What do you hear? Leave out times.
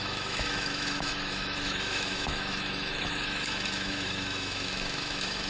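Lawn mower engine running steadily through tall wet grass, with scattered sharp clicks and knocks.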